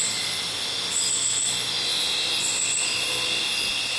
Costa Rica 1 Insects
ambiance, costa-rica, field-recording, insects, summer